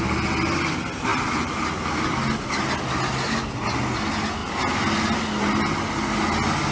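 KamAZ dump truck's diesel engine running hard as the truck drifts sideways on ice, its engine note changing pitch a few times.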